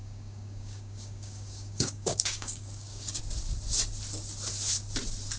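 People getting up from a meeting table and walking off: a couple of knocks about two seconds in, then shuffling and scuffing movement, over a steady low hum.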